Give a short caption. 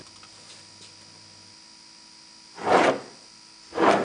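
Kitchen foley over a faint steady hum.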